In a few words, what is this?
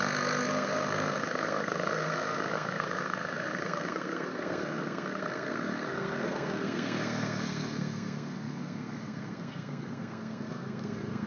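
motorcycle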